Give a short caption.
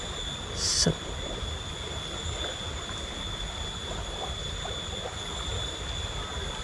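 Steady rush of a shallow rocky river flowing.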